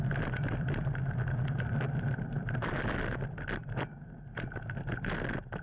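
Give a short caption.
Wind rushing over the microphone of a camera mounted on a moving bicycle, mixed with road noise. It stays steady.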